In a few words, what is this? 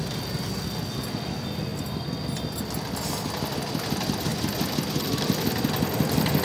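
vehicle engine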